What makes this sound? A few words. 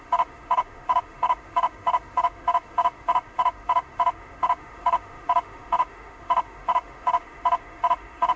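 radar detector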